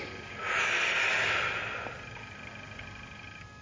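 A man taking one deep, audible breath through a side-bend stretch, lasting about a second and a half.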